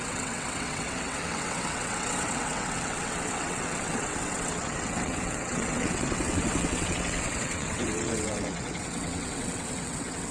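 Steady motor vehicle engine and road noise, with faint voices in the background during the second half.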